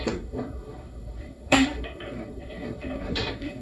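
Small clicks and knocks of plumbing fittings being handled and threaded together at a toilet's water supply line, with one sharper click a little under two seconds in.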